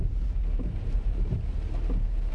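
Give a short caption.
Car interior noise while driving: a steady low rumble of engine and road.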